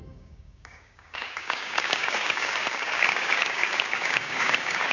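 The last chord of a brass band dies away in a reverberant church. About a second later an audience breaks into steady applause that keeps going.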